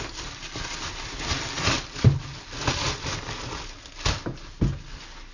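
Packaging crinkling and rustling as a new backpack is pulled out of its wrapping, with a few sharp knocks in the second half.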